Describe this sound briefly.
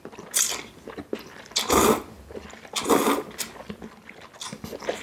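A person slurping and chewing Korean potato noodles.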